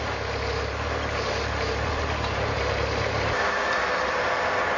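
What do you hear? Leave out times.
Truck-mounted tree spade working, its engine and hydraulics running steadily while its curved steel blades sit in the soil around a tree's root ball.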